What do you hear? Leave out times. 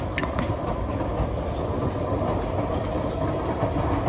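An SMRT C151B metro train departing and running past on the track, a steady rumble of wheels on rail.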